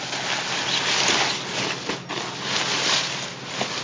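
Clothing being handled: fabric rustling and rubbing in a few swells, easing off near the end.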